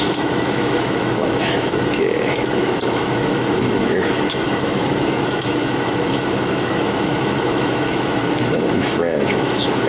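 Light clicks and clinks of small brake master cylinder parts being handled and fitted by hand, a few scattered ticks over a steady background hum.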